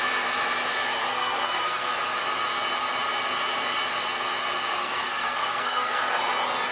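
Heat gun running steadily: a constant rush of blown air with a steady motor and fan whine. It is preheating an amplifier's aluminium thermal plate so the solder under new power MOSFETs will melt.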